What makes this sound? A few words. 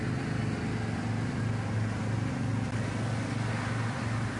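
concrete pump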